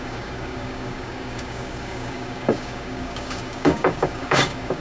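Steel cover of a Mastech HY3005F-3 bench power supply knocking against the chassis as it is lifted off: one sharp knock about halfway in, then a quick run of about five louder knocks a second later.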